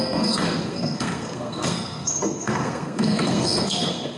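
A basketball dribbled on a gym's hardwood court, with sharp bounces and short high sneaker squeaks echoing in the large hall.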